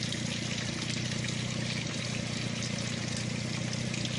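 Water pouring and trickling out of a flooded vehicle's floor drain holes into a muddy puddle below, a steady splashing stream, over a steady low hum.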